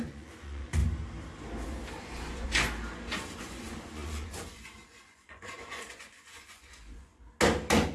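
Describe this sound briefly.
Sharp taps and knocks on ceramic wall tiles as they are bedded into tile adhesive.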